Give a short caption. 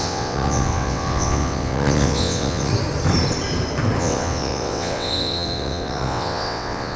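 Indoor basketball game: sneakers squeaking on the court many times over and a ball bouncing, with voices echoing in the gym.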